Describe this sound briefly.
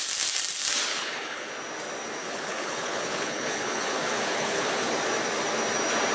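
Robotic arc welding on a Yaskawa Motoman cell.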